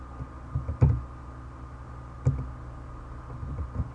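Computer keyboard keys being pressed while coordinates and commands are entered in CAD software: a few separate clacks, the loudest about a second in, over a faint steady hum.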